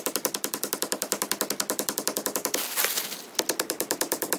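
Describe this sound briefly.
Stone axe chopping a black walnut sapling's trunk: a few separate blows.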